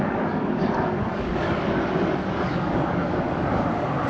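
Loud, steady outdoor street noise: a continuous low rumble and hiss.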